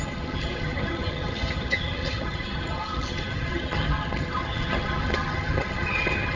Fuxing Road, Shanghai - Walking across the different streets
Walking across the different streets, Walking on the street, Traffic Sound, Binaural recording, Zoom H6+ Soundman OKM II
Xuhui, Shanghai, China, 3 December 2013